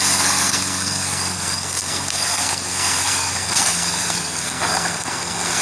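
A cloth horse blanket rustling and swishing as it is rubbed against a horse's legs and body, over a steady low hum and a faint, evenly pulsing high chirp. One sharp click comes about two seconds in.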